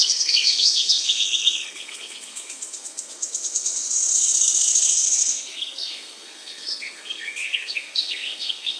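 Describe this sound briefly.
Birds singing.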